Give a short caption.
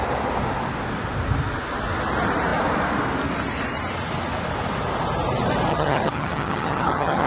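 Street traffic: several cars pass one after another, each swelling up and fading away, over a steady road hum.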